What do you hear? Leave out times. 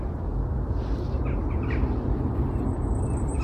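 Birds chirping in short, quick calls.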